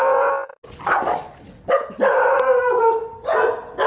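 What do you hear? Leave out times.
A dog howling and barking: long held howls broken by a few short barks.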